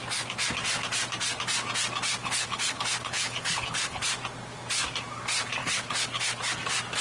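Tire shine sprayed from a hand spray bottle onto a tire's sidewall in quick repeated squirts, about four a second, then sparser after a short pause about halfway through.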